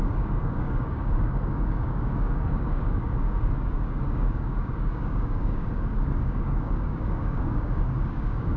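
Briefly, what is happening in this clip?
Steady low rumble of a 2022 Hyundai Tucson SEL AWD being driven: even road and tyre noise with wind, no changes or sudden sounds.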